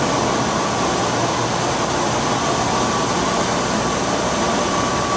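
Loud, steady drone and hiss of running machinery on a central heating and cooling plant floor, with a faint steady high whine.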